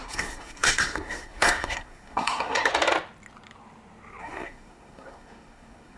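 Plastic bottle of carrot juice being handled and opened: sharp clicks about half a second in and again shortly after, a stretch of crackling, then only faint sounds as the juice is drunk.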